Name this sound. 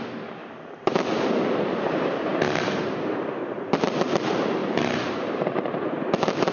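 firework cake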